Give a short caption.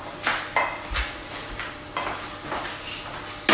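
Kitchen utensils and cookware clinking and knocking in an irregular run of light taps.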